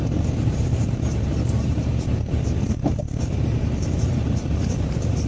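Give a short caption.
Steady low drone of a car cruising at constant speed, mostly tyre and engine rumble heard from inside the car.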